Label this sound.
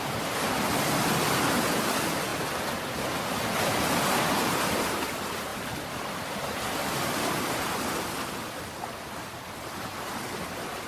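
wind and water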